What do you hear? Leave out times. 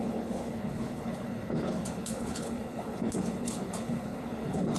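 Inside a KiHa 40 diesel railcar under way.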